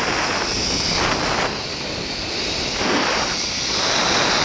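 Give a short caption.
Wind rushing over the camera microphone on a fast zipline ride.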